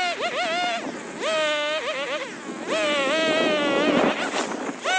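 Two-stroke chainsaw revving up sharply in repeated bursts of about a second, the pitch holding and then wavering before the engine drops back toward idle between bursts, as it bucks a log into rounds; three long bursts and a short one starting near the end.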